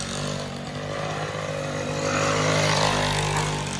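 Engine of a race-tuned 116cc underbone motorcycle running hard through a corner, its note held steady and growing louder about three seconds in before easing off near the end.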